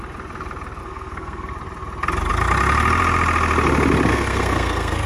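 Swaraj 735 tractor's three-cylinder diesel engine running at a steady idle, then opening up sharply about two seconds in as the tractor pulls away, and holding the louder, steady note.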